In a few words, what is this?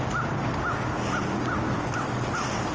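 bird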